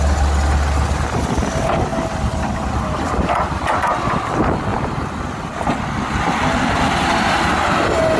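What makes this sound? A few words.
excavator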